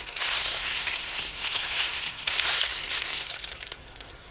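Packaging bag crinkling and rustling as it is handled, dying down about four seconds in.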